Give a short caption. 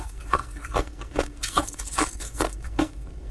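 Ice being bitten and chewed close to the microphone: a rapid run of sharp, crisp crunches and cracks.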